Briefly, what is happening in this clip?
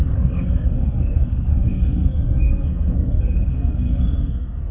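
Steady low rumble of a diesel railcar running, heard from inside the passenger cabin.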